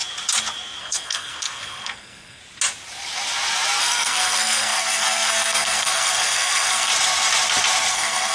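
A few light plastic clicks and taps as the Sony VCR's front panel is handled and fitted, ending in a sharp click about two and a half seconds in. After that a steady whirring hiss with a faint low hum continues.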